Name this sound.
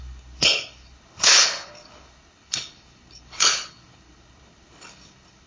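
folding knife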